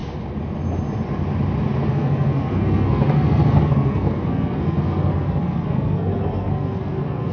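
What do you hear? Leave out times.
Cabin sound from the rear of a NABI 40-foot transit bus with a Cummins ISL9 inline-six diesel and a ZF Ecolife six-speed automatic: the engine runs steadily, swelling and easing several times as the bus pulls away and slows.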